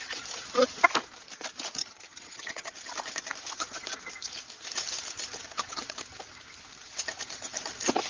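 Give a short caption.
Dry leaves, twigs and brush rustling and crackling as debris is dragged and vegetation is pulled up by hand.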